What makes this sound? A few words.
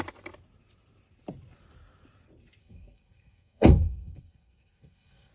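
car door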